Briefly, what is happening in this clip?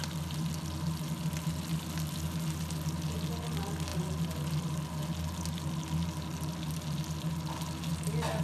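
Chicken drumsticks and curry leaves sizzling steadily as they shallow-fry in oil in a nonstick pan, over a steady low hum. A few brief knocks come through.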